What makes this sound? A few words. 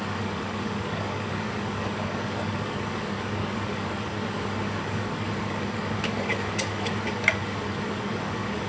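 mechanical hum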